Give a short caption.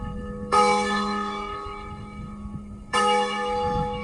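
Swinging bronze church bells of a five-bell peal tuned in E-flat, cast by Pruneri (1892 and 1900) and Ottolina (1951), rung by hand.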